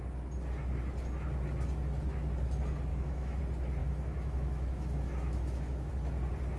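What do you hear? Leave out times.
Inside a city bus cruising along a freeway: a steady low engine drone mixed with road and tyre noise through the cabin.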